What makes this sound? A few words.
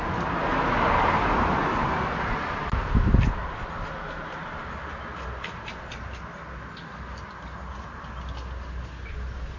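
fish scaling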